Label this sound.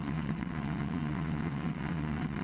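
airplane engine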